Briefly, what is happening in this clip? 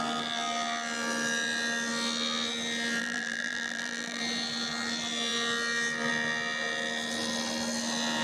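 Jointer-planer cutterhead cutting into a glued-up wooden board as it is fed across.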